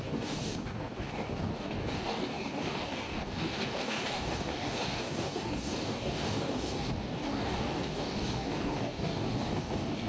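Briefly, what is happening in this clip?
Kamayani Express passenger train running at speed over a long river bridge, heard from on board: a steady, loud noise of wheels on rails.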